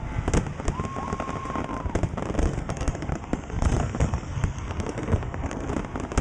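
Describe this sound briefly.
Fireworks display: a rapid, irregular run of booms and crackling bursts over a continuous low rumble, with people's voices heard in between.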